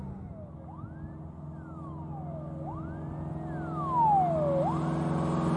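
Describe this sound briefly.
Vehicle siren wailing.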